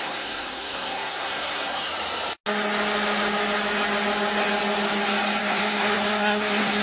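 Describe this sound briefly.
A jobsite table saw cutting through an end-grain wenge cutting board, trimming its edge.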